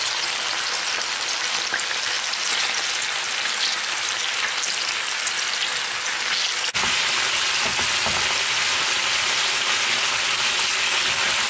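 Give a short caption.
Chunks of pork sizzling in hot oil in a frying pan.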